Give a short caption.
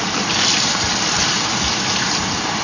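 Thin tamarind and soy-sauce gravy simmering in an open pressure cooker on high heat, a steady bubbling hiss.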